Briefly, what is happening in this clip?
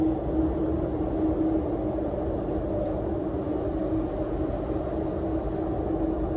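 Kinki Sharyo–Kawasaki MTR metro train running between stations, heard from inside the car: a steady rumble of wheels on the track.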